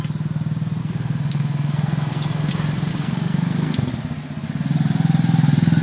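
Suzuki Smash's four-stroke single-cylinder engine idling with a steady fast pulse through a welded-on scooter muffler. It sags briefly about four seconds in and picks up again. A few light metallic clicks come from pliers working at the exhaust joint.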